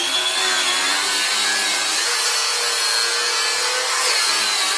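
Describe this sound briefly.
Angle grinder cutting through a bundle of steel cables.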